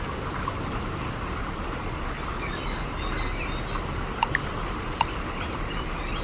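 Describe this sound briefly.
Outdoor nature ambience.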